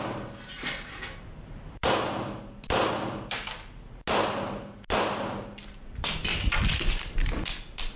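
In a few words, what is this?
pistol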